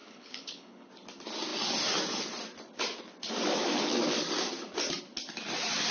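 Rustling and scraping from handling a cardboard box wrapped in plastic film, with a sleeve brushing close to the microphone. It comes in three long noisy stretches with a few clicks between them.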